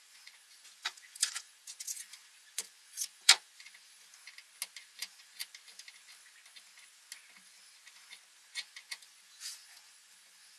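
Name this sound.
metal tools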